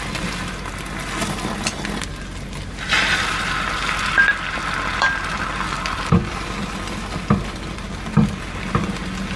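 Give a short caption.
Beaten egg sizzling in a square nonstick rolled-omelette pan while it is rolled up with wooden chopsticks and a wooden spatula.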